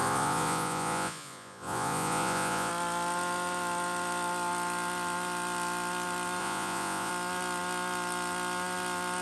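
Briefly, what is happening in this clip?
Komatsu Zenoah 2750 brush cutter's 27 cc two-stroke engine running after a pull start.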